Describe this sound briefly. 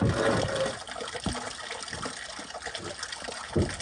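A metal spade scraping and scooping manure and straw off a barn floor.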